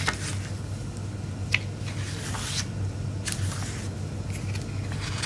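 Paper rustling as hands turn and press flat the pages of a CD booklet: soft scattered rustles and small clicks, over a steady low hum.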